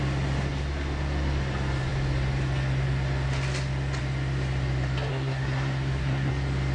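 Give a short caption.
KATO hydraulic excavator's diesel engine running with a steady low hum while its demolition attachment crunches and splinters the wooden structure of a building, with a dense crackle of breaking wood and a few sharper cracks.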